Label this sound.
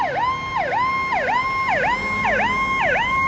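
siren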